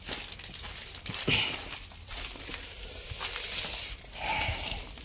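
Irregular crinkling and crunching with scattered small clicks, like debris or plastic being disturbed.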